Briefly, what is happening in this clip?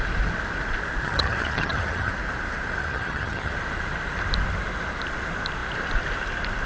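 River water rushing steadily, with scattered low thumps on the microphone.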